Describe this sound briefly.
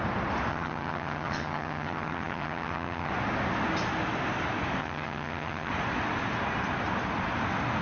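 Steady hum of road traffic, an even wash of tyre and engine noise with no breaks.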